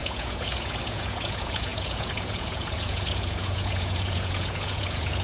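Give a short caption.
Small bell-shaped pond fountain, its dome of water falling back onto the pond surface in a steady splashing trickle.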